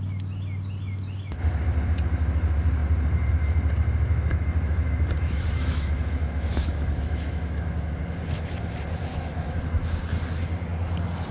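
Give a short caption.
Wind buffeting the microphone.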